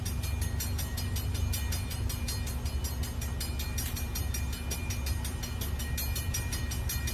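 Diesel freight locomotives passing: a steady low engine rumble with a rapid, regular clicking of about five clicks a second.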